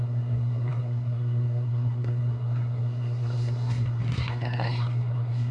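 A steady low hum runs under soft paper rustling and light clicks as planner stickers are pressed and smoothed onto a spiral-bound planner page; the rustling is busiest a little after the middle.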